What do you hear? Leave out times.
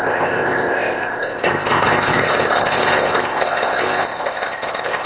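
Vertical milling machine running.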